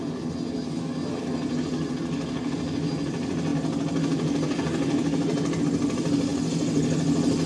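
A recording played through Scansonic MB1 hi-fi loudspeakers: a dense, sustained low drone that swells gradually louder.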